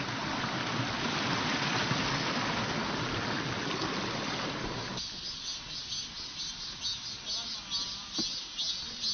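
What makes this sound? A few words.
stream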